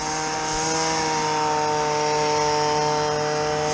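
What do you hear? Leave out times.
Small engine running steadily at one speed, its pitch wavering slightly a few times, with a hiss of air or debris over it.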